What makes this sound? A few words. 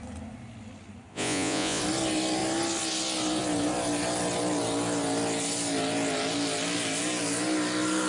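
truck engine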